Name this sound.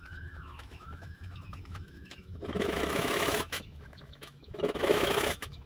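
wooden dowel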